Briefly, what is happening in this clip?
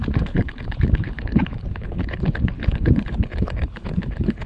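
Rapid, irregular clicks and knocks over a low rumble: rubbing and bumping noise from a camera mounted on a small dog's harness as the dog walks.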